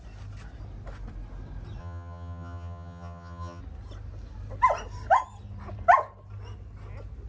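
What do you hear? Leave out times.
A dog barking.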